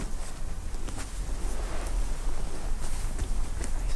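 A single thump right at the start, then soft rustling and scuffing of jiu-jitsu gi cloth and bodies shifting on a grappling mat, with a few faint clicks, over a low steady hum.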